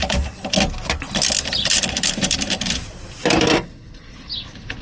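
Metal clicks and rattles of a battery hold-down bar, its threaded rods and wing nut being handled and fitted over a small car battery, with one louder clatter about three and a half seconds in.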